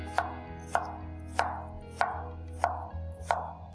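A kitchen knife slicing a cucumber on a wooden cutting board: a steady run of about six sharp chops, roughly one every 0.6 seconds, the blade knocking the board on each cut.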